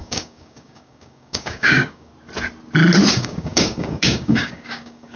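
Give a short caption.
A small dog making short vocal sounds in bursts while it plays with a hard plastic toy football. A few sharp knocks come from the toy being batted about.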